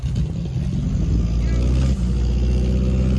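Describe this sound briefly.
A combustion car engine idling loudly and steadily with a deep, even note.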